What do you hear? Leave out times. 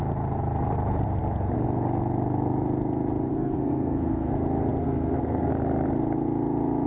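Motorcycle engine running at road speed with wind rushing over a helmet-mounted microphone.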